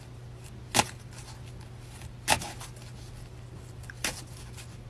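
Tarot cards being handled: three short sharp clicks about a second and a half apart, over a faint steady low hum.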